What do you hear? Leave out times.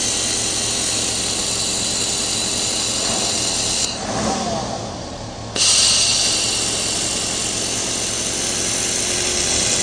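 xTool MetalFab 1200-watt handheld laser welder making three long weld runs back to back on a car wing panel. Each run is a steady hiss.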